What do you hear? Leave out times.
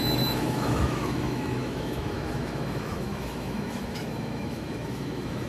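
Window air conditioner running: a steady fan rush over a constant low hum.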